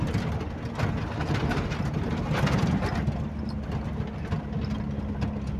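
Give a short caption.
A light truck's engine runs steadily as heard from inside the cab while it drives over desert ground, with frequent knocks and jolts.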